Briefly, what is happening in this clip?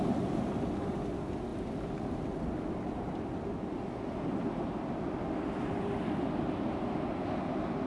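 Sea surf breaking and washing on a beach, with wind.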